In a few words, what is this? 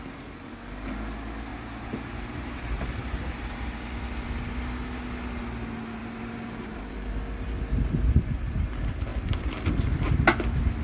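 vehicle engine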